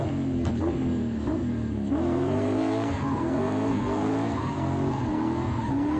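V8-swapped BMW E30 drifting, heard from inside the cabin: the engine revs rise and fall repeatedly with the throttle while the tyres squeal, the squeal settling into a steady high tone from about three seconds in.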